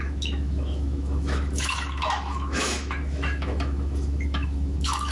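Tequila poured from a glass bottle into a metal jigger and then into a metal cocktail shaker holding ice: liquid trickling and splashing, with a few light clinks. A steady low hum runs underneath.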